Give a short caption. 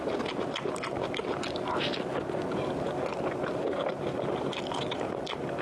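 Close-miked biting and chewing of a hamburger topped with pineapple: a dense run of wet mouth clicks and smacks, with a steady hum underneath.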